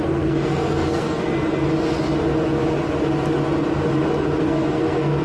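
Steady electric machine hum with a constant low droning tone and overtones over a light hiss, from a washroom.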